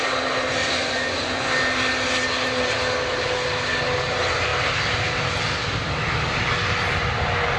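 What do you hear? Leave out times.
Antonov AN-124's four turbofan engines at high power on the takeoff roll: a steady whine of several held tones over a jet rush.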